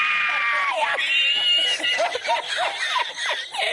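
A man laughing hard in a high, squealing voice: two long held shrieks in the first two seconds, then a quick run of short laughs.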